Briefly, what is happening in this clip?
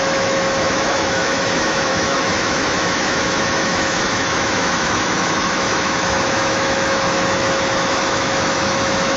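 Loud, steady noise of large V-type marine diesel engines running in a ship's engine room, with a faint steady whine over it.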